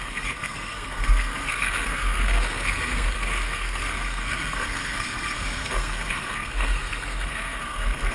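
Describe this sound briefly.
Wind buffeting the microphone over the steady rolling and scraping hiss of a drift trike's hard plastic rear wheels on asphalt, with a few short knocks from bumps in the road.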